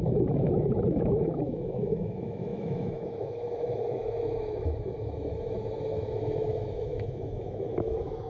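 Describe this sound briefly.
Underwater sound of a scuba diver breathing through a regulator.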